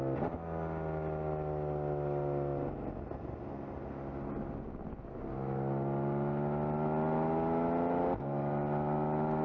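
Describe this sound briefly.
2022 Porsche 718 Cayman GT4 RS's naturally aspirated 4.0-litre flat-six pulling hard on track, its pitch climbing with the revs and dropping sharply at each quick upshift, over and over. Some stretches hold a steadier pitch.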